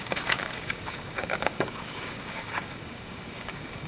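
Pages of a hardcover picture book being turned by hand: soft paper rustling with scattered light ticks and taps.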